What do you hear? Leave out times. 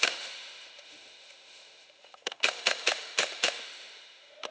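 Airsoft gunfire.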